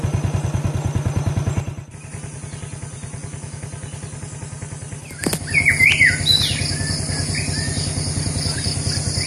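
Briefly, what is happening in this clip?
An engine running with a steady rapid pulse.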